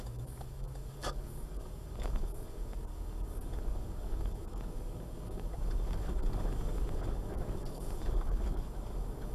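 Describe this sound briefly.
Toyota Land Cruiser Prado 120 driving slowly in town: a steady low engine and road rumble.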